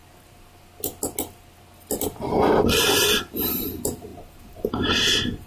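Computer mouse clicking: a scattering of sharp single clicks, a few in quick pairs, as a box is drawn and the view is turned in 3D modelling software. Two soft hissing noises, each under a second, come between the clicks.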